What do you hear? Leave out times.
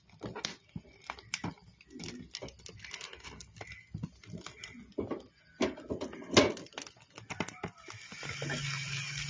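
Scattered faint clicks and knocks.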